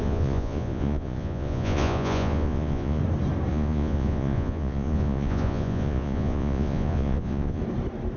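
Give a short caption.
Steady machinery noise with a low hum in a food-production workroom.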